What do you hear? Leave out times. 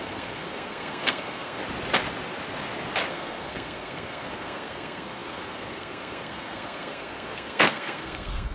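Steady rain hiss.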